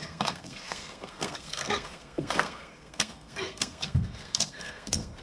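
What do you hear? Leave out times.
A large mass of sticky slime being kneaded, lifted and pulled apart by hand: an irregular run of squelches, smacks and crackling pops as it stretches and peels off the floor.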